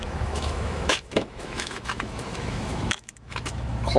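A car door being handled and someone getting into the driver's seat: a few sharp clicks and rattles over a steady low hum, with a short hush just after three seconds.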